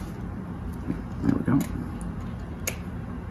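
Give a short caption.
Fingers picking at the cellophane wrap of a playing-card tuck box, giving a few faint crinkles and sharp ticks.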